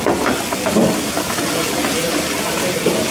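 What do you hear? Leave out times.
Red masala paste frying in hot oil in a black pan, with a steady sizzle, while a metal ladle stirs and scrapes it around the pan with scattered clicks against the metal.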